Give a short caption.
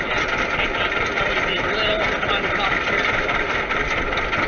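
Vintage tractor engine running steadily while driving along under way.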